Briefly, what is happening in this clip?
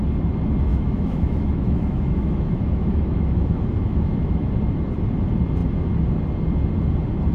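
Steady cabin noise inside a Boeing 777-300ER in flight: a constant low rumble of engines and airflow with a faint steady high whine, and a few faint clicks.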